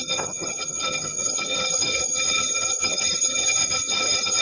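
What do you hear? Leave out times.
Fire alarm bell, set off at a wall call point, starts suddenly and keeps ringing loudly and steadily.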